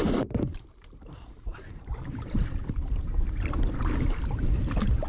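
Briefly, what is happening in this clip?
Knocks, rubbing and water sloshing around a plastic sit-on kayak as the paddle and rod are handled.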